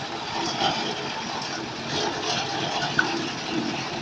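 Small engine of a walk-behind self-propelled reaper running steadily as the machine is driven forward, with one brief sharp click about three seconds in.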